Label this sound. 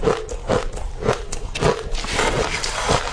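ice chewing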